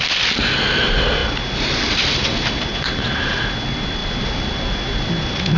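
A short rustle of noise at the start, then quiet handling of small hobby tools and a piece of plywood on a wooden workbench, with one sharp click about two and a half seconds in.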